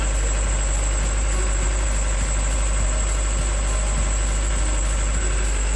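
Loud, steady drone of running machinery in a yacht's engine room, with a thin high whine held over it.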